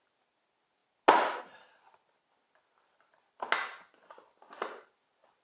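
Three hard knocks and clatters from tools and plastic body panels being handled while the panels come off the motorcycle: a sharp one about a second in, then two softer ones a second apart near the end.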